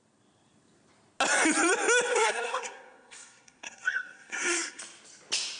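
A woman's excited squealing laughter: a sudden burst of high, wavering voice about a second in, then a few short squeaks and breathy laughs.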